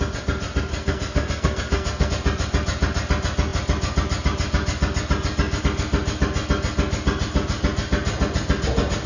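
The air-powered pump of a drum tipper's power drive running as the unit drives forward. It makes a steady rapid pulsing, about eight beats a second, over a low hum.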